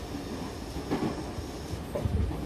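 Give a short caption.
Meitetsu 5000 series electric train running, heard from inside the car: a steady rumble of wheels on rail.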